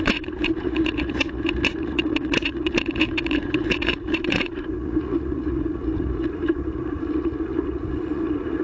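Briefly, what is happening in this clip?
Riding noise picked up by a camera mounted on a moving bicycle: wind rumble on the microphone and tyres rolling on asphalt under a steady hum.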